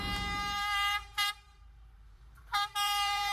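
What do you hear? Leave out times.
Sri Lankan diesel multiple-unit trains.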